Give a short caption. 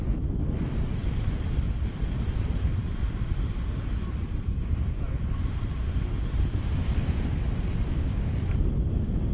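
Wind rushing over the camera microphone in flight under a tandem paraglider.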